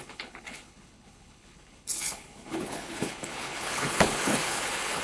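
Cardboard drone box and its packaging being handled: quiet at first, then rustling and sliding from about two seconds in, with a sharp knock about four seconds in.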